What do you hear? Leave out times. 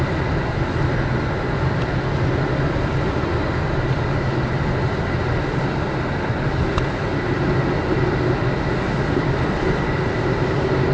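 Steady engine and tyre noise heard from inside a 2010 Chevy Cobalt's cabin while it drives at about 30 mph with the engine near 2,000 rpm.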